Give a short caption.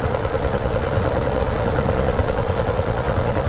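Two Lanz Bulldog tractors' single-cylinder hot-bulb two-stroke engines running together, giving a steady, rapid, overlapping chugging.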